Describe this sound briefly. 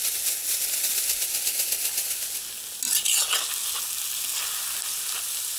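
Peas and vegetables sizzling in a 10-litre kazan, with a metal spatula scraping and tapping the pot as they are stirred.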